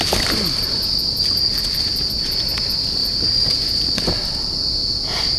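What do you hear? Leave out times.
Steady, high-pitched insect chorus.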